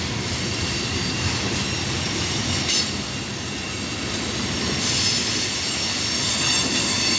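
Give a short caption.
Coal train cars rolling past a grade crossing: a continuous rush of steel wheels on rail with high-pitched wheel squeal that swells and fades.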